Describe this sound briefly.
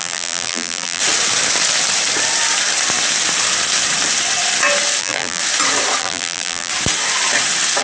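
Sliced onions and green chillies sizzling steadily in hot oil in a kadai as they are stirred with a spatula, the first stage of sautéing them.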